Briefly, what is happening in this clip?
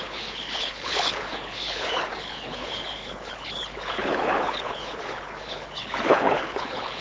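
Birds chirping over and over.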